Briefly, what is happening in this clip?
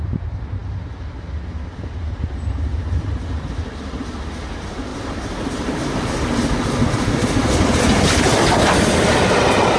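LMS Princess Coronation Class four-cylinder Pacific steam locomotive 6233 Duchess of Sutherland passing at speed with its train.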